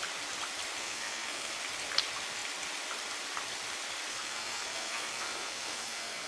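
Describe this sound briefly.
Steady rain falling: a constant hiss with scattered single drops ticking through it.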